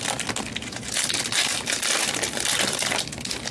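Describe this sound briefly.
Foil trading-card pack wrappers crinkling and tearing as packs are ripped open and the cards handled, a run of short, irregular crackly rustles.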